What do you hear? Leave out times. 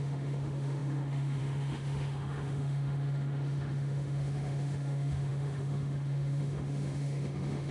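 Small boat's engine running steadily under way: a constant low drone with a rushing hiss of water and wind over it.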